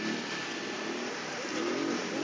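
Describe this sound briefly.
Off-road buggy's engine revving over and over, rising and falling, as it sits bogged down in deep mud and water with its wheels churning. The loudest stretch.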